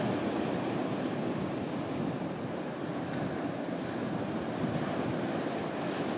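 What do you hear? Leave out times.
Sea water washing against a rocky shoreline: a steady rushing that swells and eases slowly.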